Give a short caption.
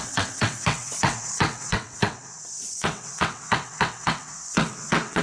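Wooden mallet knocking end-grain pallet-wood blocks down into a wooden frame.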